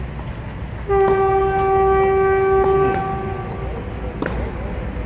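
A horn sounds one steady, unwavering note for about two seconds, starting about a second in and dying away. Sharp pops of tennis balls being struck on the clay court come before, during and after it.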